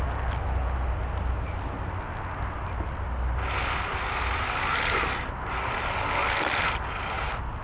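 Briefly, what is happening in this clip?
A steady low rumble.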